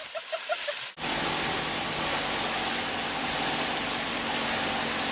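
A brief splash and a few short vocal sounds. From about half a second in, a BRP outboard motor runs steadily at speed towing a tube, with wind and rushing wake water over it.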